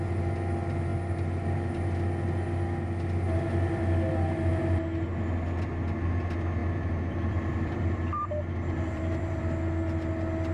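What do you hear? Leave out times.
John Deere 9120 four-wheel-drive tractor's diesel engine running steadily under load as it pulls a mulch finisher through the soil. It makes a low drone with steady whining tones above it.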